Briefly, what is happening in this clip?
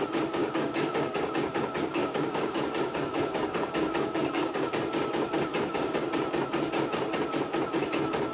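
CNY E900 computerised embroidery machine stitching a design: the needle strokes come in a rapid, steady, even rhythm with the hum of the machine's motor under them.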